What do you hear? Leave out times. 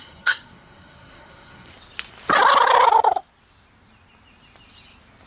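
Turkey calling: a run of about a dozen hen yelps, evenly spaced and growing louder.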